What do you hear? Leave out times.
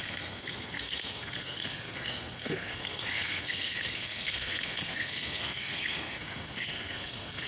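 Forest birds chirping and calling over a steady high-pitched insect drone.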